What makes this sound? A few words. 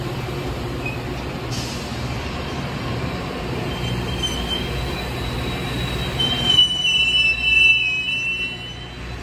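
passenger train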